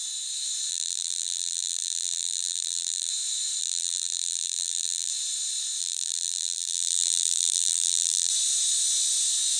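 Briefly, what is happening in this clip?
Deckel FP1 milling machine machining a metal strip.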